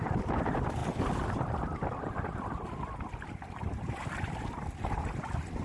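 Wind buffeting the microphone over water rushing and splashing along the hulls of a WindRider 17 trimaran under sail, unsteady throughout.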